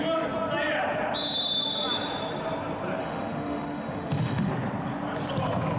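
Referee's whistle blown once, a single shrill note lasting about a second, starting about a second in, over players' shouts in an echoing sports hall. Sharp thuds of the futsal ball being kicked come near the end.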